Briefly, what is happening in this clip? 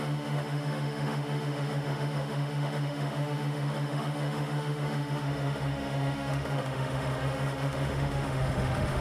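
A 450-size quadcopter's four Multistar 2212 920kv brushless motors spinning 10x4.5 props in flight, heard from a camera on the airframe: a steady droning hum with a fast, even wavering beat.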